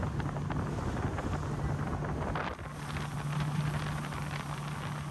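Outboard motor on a small motorboat running steadily at speed, with wind buffeting the microphone and water rushing past the hull and wake.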